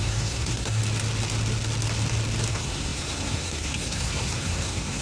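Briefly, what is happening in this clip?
Heavy rain hitting a moving car's windshield and roof, heard from inside the car: a steady hiss with scattered sharp ticks of drops striking the glass, over the low hum of the car on the road.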